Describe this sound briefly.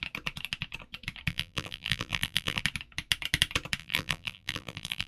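Fast, continuous typing on an MKC75 mechanical keyboard built top-mount with case foam and PCB sheet foam, fitted with Kailh Cream linear switches and DS-profile ABS keycaps.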